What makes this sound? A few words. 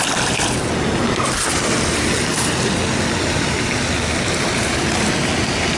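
fish splash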